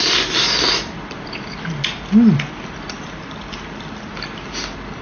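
A person biting into a piece of boiled chicken. There is a noisy burst of mouth sound for about the first second, then soft chewing and mouth clicks, with a short hummed "mm" about two and a half seconds in.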